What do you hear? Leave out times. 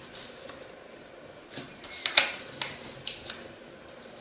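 Origami paper rustling and crinkling under the fingers as it is folded and creased by hand, in short faint crisp bursts.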